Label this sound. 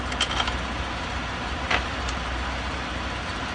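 door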